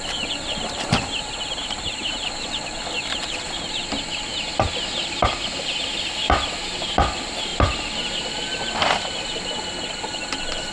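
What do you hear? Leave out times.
Irregular sharp knocks of something striking wood.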